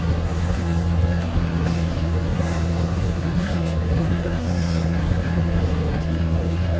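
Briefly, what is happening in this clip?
50 hp outboard motor running steadily at low trolling speed, a constant low hum.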